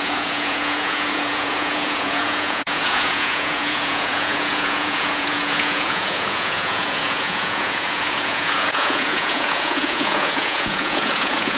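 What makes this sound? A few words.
pouring water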